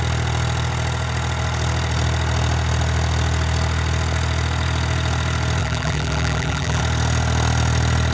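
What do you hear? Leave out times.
Powertrac 439 Plus tractor's diesel engine running steadily under load, pulling a 7-foot rotavator.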